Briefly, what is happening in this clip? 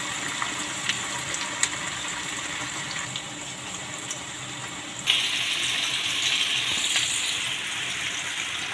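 Hot cooking oil sizzling and bubbling steadily in a pan on a gas stove as breaded meat deep-fries.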